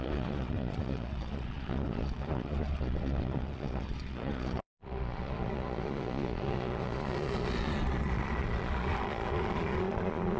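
Wind rumbling on the camera microphone as a bicycle rides along a highway. After a short break about four and a half seconds in, the steady drone of a truck's engine comes up from behind and grows louder.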